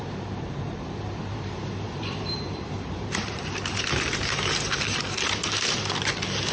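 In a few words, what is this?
tissue paper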